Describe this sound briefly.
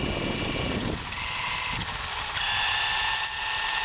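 Traxxas Slash RC truck's electric motor and drivetrain whining, the pitch climbing and falling again and again as the truck speeds up and slows, heard from a camera on the truck.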